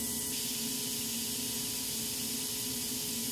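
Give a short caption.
Big Daishowa RSX 7 air turbine spindle, the air-hydrostatic-bearing type, running at 50,000 rpm while a tiny endmill cuts nickel-phosphorus plating.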